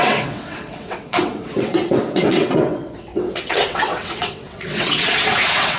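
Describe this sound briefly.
Water scooped from a plastic bucket with a plastic dipper and poured into a steel basin in several pours, with splashing as things are rinsed by hand. Knocks of plastic against plastic and metal come between the pours.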